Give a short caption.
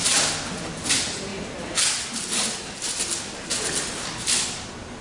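Sharp swishing strokes, about ten of them in an irregular rhythm, each dying away quickly, made with hand-held objects by the performers.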